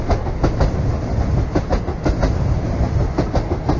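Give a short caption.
Sotetsu 12000 series electric train running on the track: a steady low rumble with frequent sharp, irregular clicks of the wheels over rail joints.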